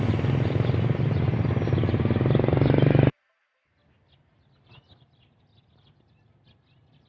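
A loud, dense, steady sound cuts off abruptly about three seconds in. After that there is only a faint outdoor background with scattered small bird chirps.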